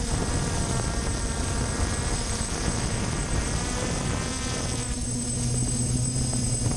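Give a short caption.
A drone's motors and propellers running steadily, heard close from the camera mounted on it, their pitch rising and falling as it manoeuvres low over the ground.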